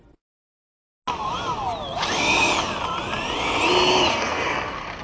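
After about a second of silence, a Freewing F-22 RC jet's twin 64 mm electric ducted fans whine, the pitch gliding up and down with the throttle as it taxis.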